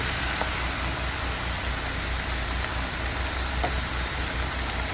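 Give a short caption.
Crushed panch phoron frying in hot mustard oil in a pan, a steady crackling sizzle, stirred with a wooden spatula.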